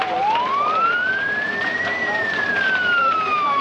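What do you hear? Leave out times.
Emergency-vehicle siren sounding a slow wail.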